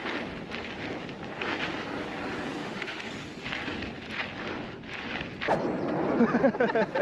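Mountain bike ride heard from the rider's action camera: wind buffeting the microphone over a rough rumble of tyres on the dirt trail. About five and a half seconds in there is a sharp knock, followed by a louder wavering sound for about two seconds.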